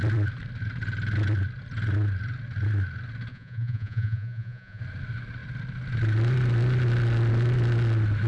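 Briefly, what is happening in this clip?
Enduro motorcycle engine revving up and down under throttle while riding a dirt trail, the revs dropping briefly many times as the throttle is closed and opened again.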